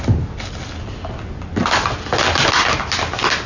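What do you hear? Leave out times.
Paper and plastic packaging being handled, crinkling and rustling in repeated short bursts as a medicine packet is opened and sorted.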